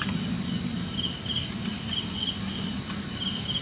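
Crickets chirping in a steady repeating rhythm over a faint low hum.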